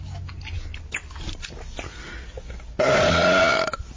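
Small clicks and rustles of fast food being handled and eaten, then about three seconds in a loud burp that lasts about a second.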